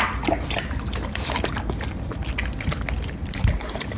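Puppy lapping water from a ceramic bowl: a run of small wet clicks and slurps, with one louder knock about three and a half seconds in.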